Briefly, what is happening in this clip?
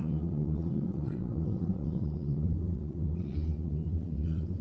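A man breathing hard from the exertion of push-ups.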